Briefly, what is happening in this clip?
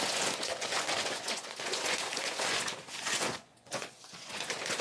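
Plastic poly mailer bag crinkling and rustling as it is handled and opened, in uneven surges.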